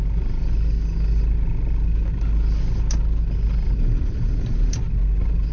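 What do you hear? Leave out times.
Boat engine idling, a loud steady low drone heard inside the cabin.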